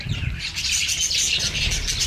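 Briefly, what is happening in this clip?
A flock of budgerigars chattering and warbling without a break, many overlapping quick chirps, with a wing flutter now and then.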